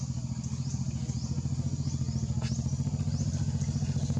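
A motor engine running steadily with a fast low pulsing, slowly getting louder. Short high falling chirps repeat about twice a second over it.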